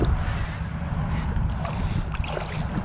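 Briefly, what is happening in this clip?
Wind buffeting the microphone in a steady low rumble.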